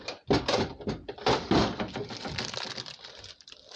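A few sharp knocks and clatters of things being handled on a kitchen counter, the loudest about one and a half seconds in, followed by the rustle of a seasoning packet being handled.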